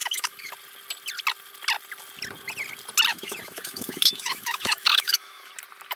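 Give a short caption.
Puppy whimpering and squealing in many short high-pitched cries while being soaped and rinsed, over scattered splashes and the rubbing of wet fur.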